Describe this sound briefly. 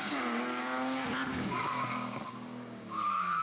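Slalom competition cars driving a tight course, their engines revving up and falling back again and again between gates, with tyres squealing.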